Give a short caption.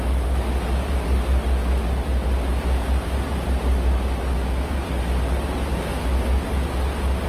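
Tour boat under way: a steady deep rumble with an even rushing noise of the engine and the water.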